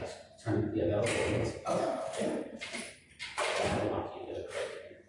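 A person's voice talking in several bursts, the words not made out.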